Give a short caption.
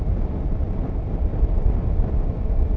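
Motorcycle riding at speed: low wind rumble on the microphone over a steady engine drone.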